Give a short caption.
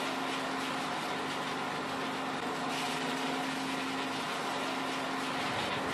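Small feed pellet mill running steadily, its motor humming with a constant tone over a rattling hiss.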